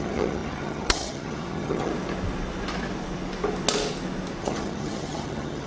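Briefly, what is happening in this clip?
Irregular clicks and taps of plastic clips and acrylic panels being handled and snapped together while a light box is assembled, over a steady low hum.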